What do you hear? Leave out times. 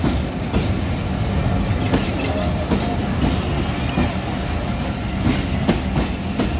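Passenger train coaches of Danish-built stock rolling past close by, the steel wheels rumbling and clacking over the rail joints.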